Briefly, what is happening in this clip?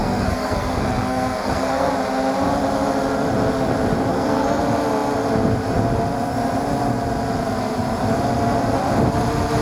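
MJX Bugs 3 quadcopter's brushless motors and propellers buzzing continuously in flight, heard from a camera on board the drone, the pitch wavering up and down as the throttle changes. Wind rushes over the microphone underneath.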